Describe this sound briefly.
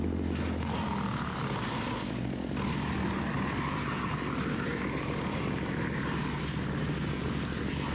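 An engine running steadily.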